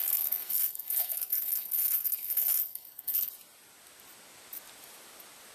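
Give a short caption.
Steel link chain rattling and clinking as it is handled and dragged over grass.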